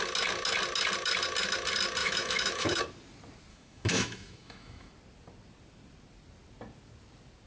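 Juki industrial sewing machine stitching in a fast, even rattle for about three seconds, then stopping. About a second later comes a single sharp clack.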